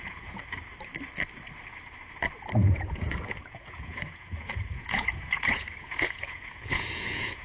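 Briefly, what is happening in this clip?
A scuba diver breathing through a regulator underwater.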